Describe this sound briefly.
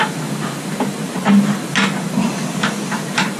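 Light, irregular metal clicks and taps of a small spanner working a nut onto a bolt of a Black & Decker Workmate 536 workbench frame, over a steady low hum.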